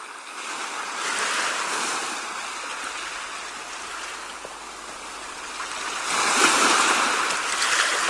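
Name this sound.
ocean waves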